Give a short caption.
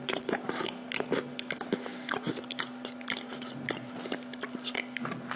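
Close-up chewing of a person eating pizza, with many short sharp mouth clicks and small knocks of a knife and fork on the plate, over a steady low hum.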